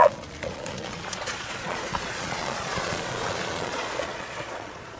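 Splashing as a person and two dogs run and wade through shallow seawater, a steady churning that is loudest around the middle and eases off near the end.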